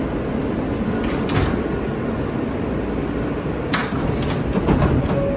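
Subway car standing at a station with its sliding doors open: a steady hum, broken by a few sharp clacks about one and a half and four seconds in.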